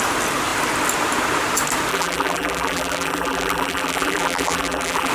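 Steady background hiss with a few faint, scattered clicks from chewing and from fingers handling food on plates, including one slightly louder short sound a little under four and a half seconds in.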